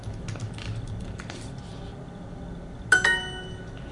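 Computer keyboard typing, light key clicks. About three seconds in, a short bright chime of several ringing tones that fades quickly: the Duolingo app's correct-answer sound.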